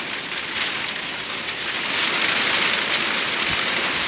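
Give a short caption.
Hail falling steadily: a dense hiss of small hailstones striking the ground.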